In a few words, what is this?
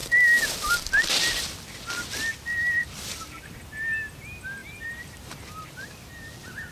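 whistling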